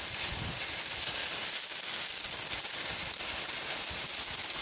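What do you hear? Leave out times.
Italian sausages sizzling steadily as their casings sear on a hot charcoal grill grate.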